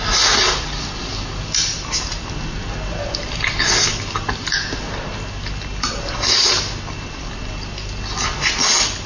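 Mouth sounds of eating a piece of durian: four short, soft slurping sucks as the soft flesh is sucked off the seed, with a few sharp lip smacks between them.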